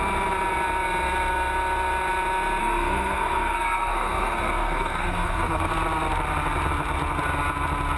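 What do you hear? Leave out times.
Racing kart engine heard onboard at speed.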